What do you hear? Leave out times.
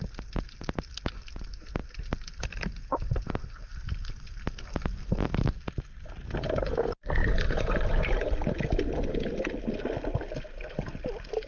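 Underwater sound picked up by a diving camera: a muffled low rumble of moving water with many sharp, irregular clicks and crackles.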